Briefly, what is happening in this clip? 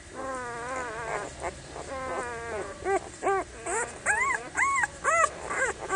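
Newborn puppies whimpering and squeaking.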